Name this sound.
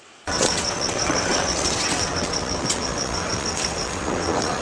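cricket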